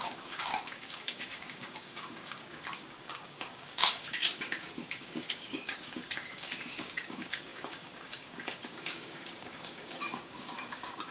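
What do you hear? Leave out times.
Small dog eating dry kibble from a bowl: irregular crunching and clicks of kibble against the bowl, a few much louder than the rest.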